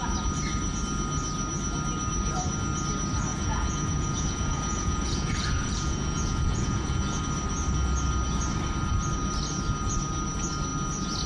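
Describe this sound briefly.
Railway platform ambience beside a standing electric train: a steady low rumble under several steady high-pitched tones, with insects chirping in a fast repeating pattern.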